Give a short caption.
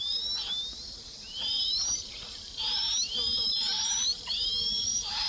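Chinese hwamei nestlings begging while being fed.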